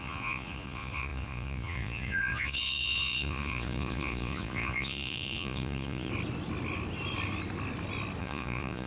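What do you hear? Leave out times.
A chorus of frogs calling steadily, a fast pulsing trill.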